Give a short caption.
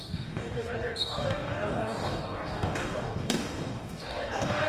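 A basketball being dribbled and bouncing on a hardwood gym floor during play, with players calling out indistinctly, echoing in a large sports hall.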